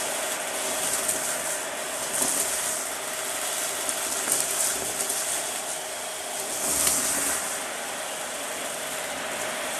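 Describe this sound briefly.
Dyson vacuum cleaner running with its hose sucking up dry pasta, lint and small debris from a shag rug: a steady motor whine under a rushing hiss.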